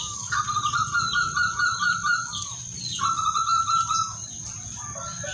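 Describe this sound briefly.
Male zebra dove (perkutut) singing: a string of repeated phrases of rapid, rolling coos, some short and loud and others longer and softer, with short pauses between them.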